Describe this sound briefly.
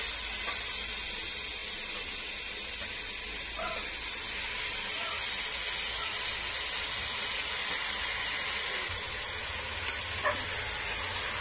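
A steel ladle clicks and scrapes against an aluminium pressure-cooker pot as masala is stirred.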